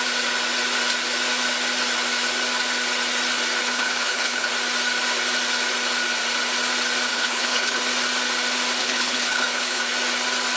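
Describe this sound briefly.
Breville Fresh & Furious blender starting its pre-programmed green smoothie cycle.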